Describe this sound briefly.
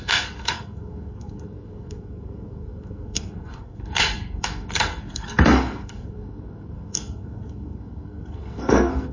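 Glass spice jars with steel lids being handled and set down on a wooden tabletop: a series of sharp clinks and knocks.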